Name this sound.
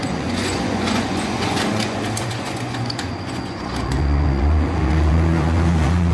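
vehicle engine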